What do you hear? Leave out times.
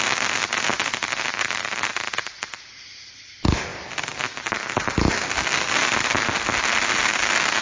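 A 200-gram crossette fireworks cake firing.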